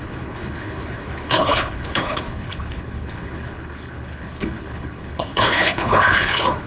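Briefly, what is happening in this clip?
A metal slotted spoon scrapes along a pan and clinks against a glass bowl in several short bursts as diced boiled potatoes are scooped out of their water. A faint low hum runs underneath.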